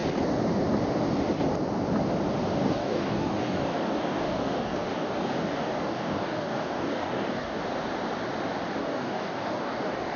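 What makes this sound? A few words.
surf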